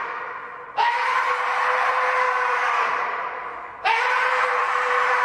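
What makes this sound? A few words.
voice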